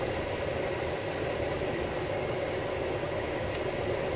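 Steady hum of a car's engine and road noise, heard from inside the cabin.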